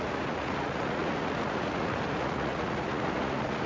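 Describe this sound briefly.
Steady rush of wind and engine noise from a two-seat Airborne weight-shift microlight trike in cruising flight, its pusher propeller running.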